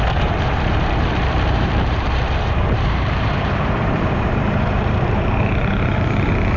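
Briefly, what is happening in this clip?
Motorcycle running at road speed through city traffic: a steady engine and road rumble, with other motorbikes and vehicles around it.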